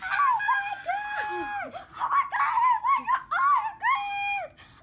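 A baby squealing and babbling: a run of high-pitched held notes that each drop off at the end, with quicker wavering sounds around the middle.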